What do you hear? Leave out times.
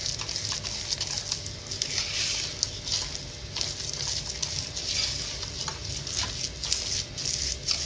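A silicone spatula working crumbly almond dough in a cut-glass bowl. It makes a continuous scraping, crumbly rustle with many small clicks where the spatula meets the glass.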